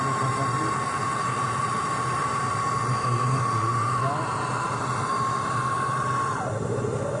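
MAPP gas hand torch burning: a steady hiss with a whistling tone, heating copper refrigerator tubing for soldering. The whistle dips briefly about four seconds in, then drops sharply and slides back up near the end as the torch is moved.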